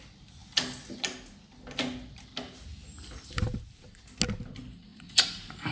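Sharp metal clicks and knocks as a small electric motor is pushed and seated by hand against a copier's sheet-metal frame, about six separate taps spread a second or so apart.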